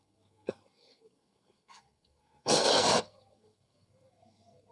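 A man weeping: a couple of faint short sniffs, then about two and a half seconds in one loud, wet, choked sob lasting about half a second.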